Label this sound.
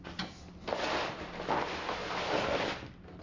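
packing rustle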